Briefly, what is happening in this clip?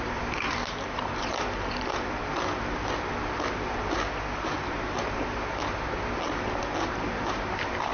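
Close-up eating sounds: crisp crunching on a raw bok choy leaf and chewing, in many short irregular crunches.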